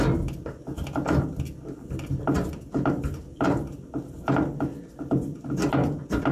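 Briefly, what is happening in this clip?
Hand work with a screwdriver on a washing machine's sheet-metal top panel.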